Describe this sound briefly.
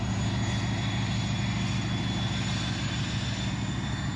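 Class 56 diesel locomotive passing under power with a coal train.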